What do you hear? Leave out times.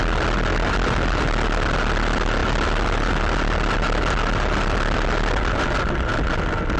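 Quad bike (ATV) engine running loud while riding over sand, with wind rushing over the mounted microphone.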